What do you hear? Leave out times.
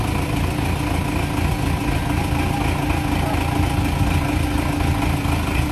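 Sonalika tractor's diesel engine running steadily at idle.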